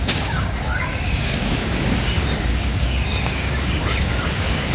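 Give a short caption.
Small waves washing on a sandy shore with a steady wind rumble on the microphone.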